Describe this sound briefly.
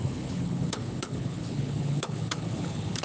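Motor vehicle engines running nearby, a continuous low rumble that rises and eases.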